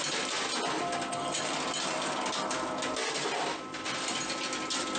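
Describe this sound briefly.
Metal arcade coins clinking and clattering in a coin pusher machine, as scattered clicks and knocks over the machine's steady hum and tones.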